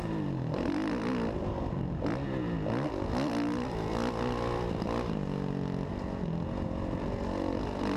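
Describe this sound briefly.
Kawasaki KX450F motocross bike's single-cylinder four-stroke engine under hard riding, its pitch rising and falling again and again as the throttle is opened and shifted through.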